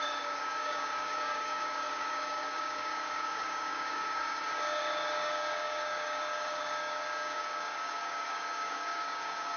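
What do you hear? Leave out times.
Industrial lathe turning brass.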